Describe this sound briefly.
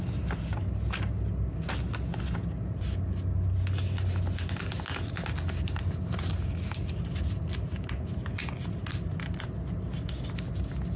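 Small scissors snipping through paper, with sheets being creased, folded and rustled between cuts: many short, sharp snips.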